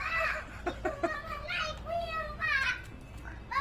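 A child's high-pitched voice calling out in four short phrases.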